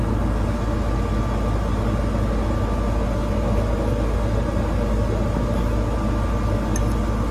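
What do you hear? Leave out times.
A steady low mechanical hum with a faint, even whine above it, unchanging throughout.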